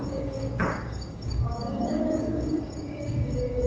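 Chalk scraping on a blackboard as a word is written, with two brief strokes, one about a second in and one near the end. Behind it runs a faint, regular high chirping, about two or three chirps a second.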